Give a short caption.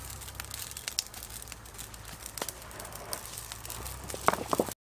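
Open wood fire crackling with many irregular sharp snaps and pops.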